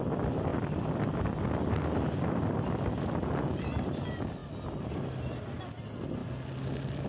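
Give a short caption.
Steady wind rush and road noise from moving along a street in traffic.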